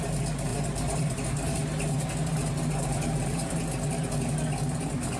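Engine of a classic 1967–72 Chevrolet C10-style pickup running at a steady idle, with an even low note that does not change.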